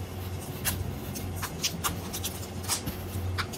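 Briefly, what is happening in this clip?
Masking tape being peeled and crumpled off a small painted model car body by gloved hands: faint, irregular crinkles and ticks over a low steady hum.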